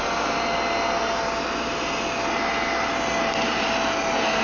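Vacuum cleaner running steadily with a constant whine as its nozzle sucks up spilled bedding and food from carpet. It picks up only a little at a time, which the owner puts down to a full dust bin that needs emptying.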